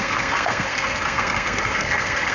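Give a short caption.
Water sloshing and splashing as German Shepherds wade and nose about in a shallow garden pond.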